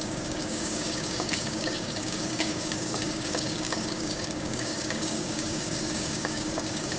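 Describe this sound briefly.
Vegetables sizzling in hot oil in a wok, stirred with a wooden spatula that scrapes and taps the pan.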